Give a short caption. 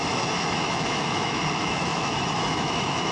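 Several F/A-18 Hornet jets' twin turbofan engines running at idle on the ramp after start-up.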